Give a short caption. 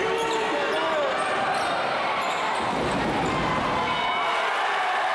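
Live basketball play in a sports hall: a basketball bouncing on the court, players' shoes giving short squeaks, and a steady din of spectators' voices echoing around the hall.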